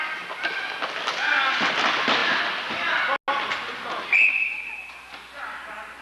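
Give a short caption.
Indoor ball hockey game: players' voices and shouts with occasional knocks of sticks and ball in a reverberant arena.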